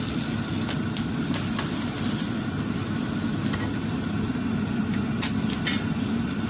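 Food cooking in a pan: scattered light pops and clicks, the loudest about five seconds in, over a steady low mechanical hum.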